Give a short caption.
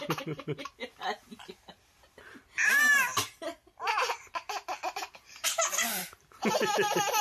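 Baby laughing in repeated high-pitched bouts with short pauses between.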